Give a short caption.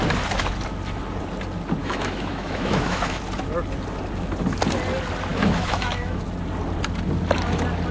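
Quad sculling boat under way: the oars work the water in a steady stroke rhythm.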